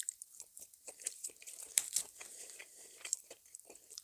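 A person chewing a mouthful of chicken Caesar salad close to a lapel microphone: faint, irregular small crunches and wet clicks of the mouth.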